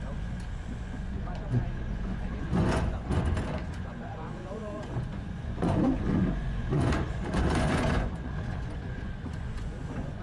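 Doosan mini excavator's diesel engine running steadily while it digs, with several louder knocks and scrapes, the loudest about three seconds in and around seven to eight seconds in.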